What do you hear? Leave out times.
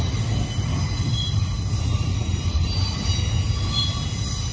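Double-stack intermodal container cars rolling past: a steady low rumble of steel wheels on rail.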